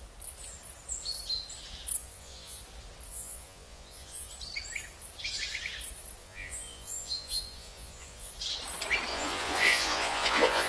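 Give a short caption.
Wild birds chirping and calling, many short high notes.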